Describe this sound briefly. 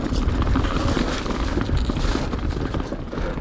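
Mountain bike descending rough singletrack: a constant clatter of tyres over stones and the chain and frame rattling, over a steady low rumble.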